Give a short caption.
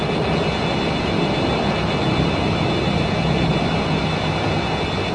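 A WW2-era warplane's engines droning steadily as it flies past at a distance.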